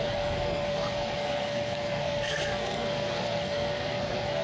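Electric blower of an inflatable start arch, running with a steady hum and rush of air, with faint crowd voices behind it.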